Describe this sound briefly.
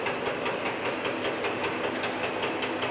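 Fully automatic wet wipes production and packaging line running at speed: a loud, fast and very even mechanical clatter of repeated knocks over a steady hiss.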